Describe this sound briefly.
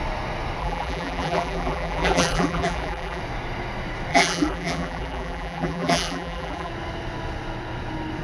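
Running noise of a Shinetsu Line train heard from inside the carriage: a steady rumble.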